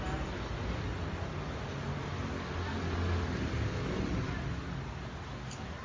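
Steady low rumble of outdoor background noise, swelling a little around the middle, with the character of road traffic.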